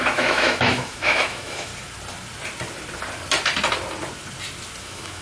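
Knocks and rattling of a wire pet cage as cats move inside and around it: one sharp knock a little over half a second in is the loudest, with lighter scuffling around it and another short run of rattling about three and a half seconds in.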